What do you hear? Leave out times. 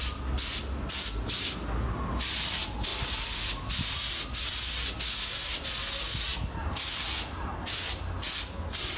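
Compressed-air gravity-feed spray gun spraying two-part primer: the air-and-paint hiss comes on and off in repeated short trigger pulls.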